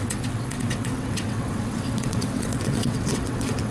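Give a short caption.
Scattered light clicks and taps of small screws, nuts and a screwdriver being handled while a sensor board is screwed onto a plastic robot-kit chassis. A steady low hum runs underneath.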